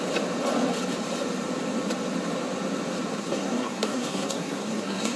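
Steady drone of factory machinery and ventilation, with a few faint knocks.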